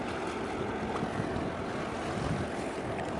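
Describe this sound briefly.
Wind buffeting the microphone over open water.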